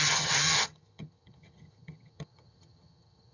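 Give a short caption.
DeWalt 20V MAX cordless drill/driver with a socket bit driving the chair frame's bolts.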